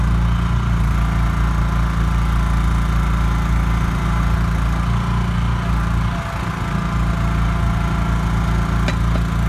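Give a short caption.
Engine of a Kellfri ATV backhoe running steadily to power its hydraulics while the boom and bucket dig.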